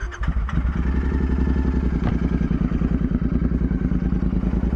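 Royal Enfield Continental GT 650's 648 cc parallel-twin engine starting up: it catches about half a second in and settles into a steady idle.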